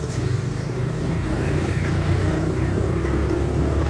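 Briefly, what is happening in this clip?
Motorcycle engine running at road speed, its pitch drifting up and down, over a steady rush of wind and tyre noise from the wet road.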